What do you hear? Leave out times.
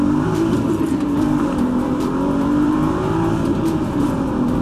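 Mk4 VW R32's 3.2-litre VR6 engine under full throttle in a standing-start acceleration run, heard from inside the cabin.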